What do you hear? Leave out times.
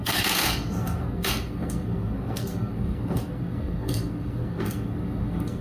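Hand ratchet clicking in short spells.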